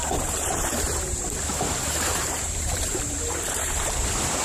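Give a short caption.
Small waves lapping against the hull of a small fishing boat on calm sea, with scattered light knocks and a steady low rumble underneath.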